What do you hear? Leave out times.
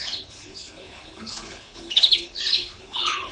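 Several caged canaries chirping and calling in short scattered notes.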